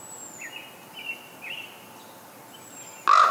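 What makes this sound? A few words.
crow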